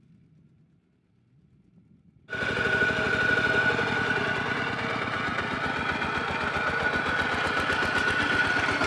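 Two-wheel walking tractor's small single-cylinder engine running while it plows, heard close up as a loud, rapid, steady putter. It cuts in suddenly about two seconds in, after a faint low rumble.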